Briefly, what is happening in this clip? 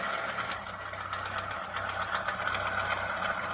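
Opel Astra F's 1.4 C14SE petrol engine idling with a loud rushing noise, rattling and knocks. The noise comes from a damaged coolant (water) pump, which was later replaced.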